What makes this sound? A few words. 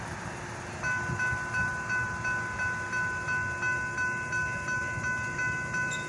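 crossing bell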